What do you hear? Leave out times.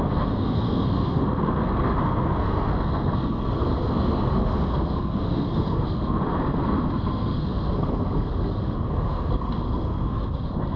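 Wind rushing over an action camera's microphone as the skier speeds downhill, with the skis running and scraping over the packed snow. The noise is loud and steady and swells a little in the turns.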